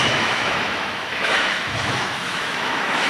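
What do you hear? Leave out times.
Ice hockey play along the rink boards.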